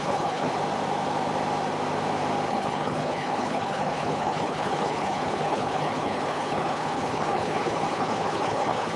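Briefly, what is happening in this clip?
Steady cabin drone of a high-wing light aircraft's engine and propeller in flight.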